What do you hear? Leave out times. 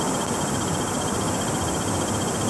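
Outdoor evening ambience picked up at full microphone gain: a steady hiss.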